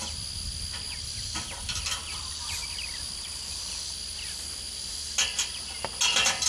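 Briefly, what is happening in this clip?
Sharp metal knocks and clanks from the steel hay feeder frame and panels being handled and fitted together.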